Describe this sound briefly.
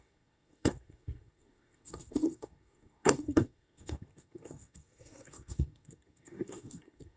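Skateboard truck axle nut being tightened with the socket end of a skate T-tool: irregular metal clicks and scrapes as the socket turns on the nut and the wheel shifts on the axle.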